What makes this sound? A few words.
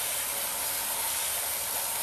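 electric motor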